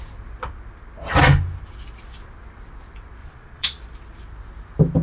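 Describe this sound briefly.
Handling noises from a sealed cardboard trading-card box moved about by gloved hands on a table.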